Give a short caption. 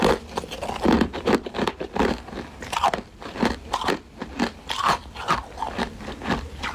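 Crushed hard clear ice being bitten and chewed close to the microphone: dense, sharp crunching that comes in repeated clusters, mouthful after mouthful.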